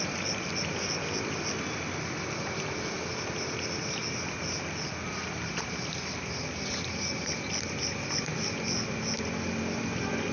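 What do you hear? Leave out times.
Night insects.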